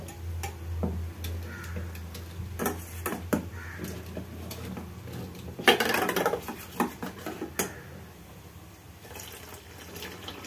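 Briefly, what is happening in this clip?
Metal hand whisk clinking and scraping against a steel bowl as curd and gram-flour paste are beaten together, in quick irregular strokes.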